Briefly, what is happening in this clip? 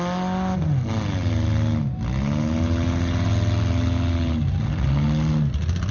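Demolition derby compact cars' engines revving hard, several at once, their pitch rising and falling again and again. The sound is loud throughout.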